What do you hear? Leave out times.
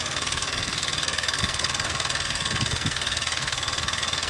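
An engine running steadily, a continuous even drone with no sharp changes.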